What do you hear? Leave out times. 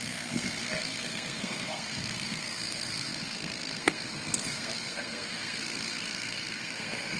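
Steady outdoor background hiss.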